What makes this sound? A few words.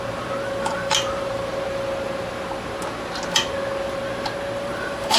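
rocker arm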